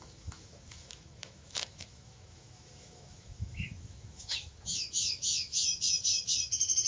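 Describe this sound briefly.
European robin singing.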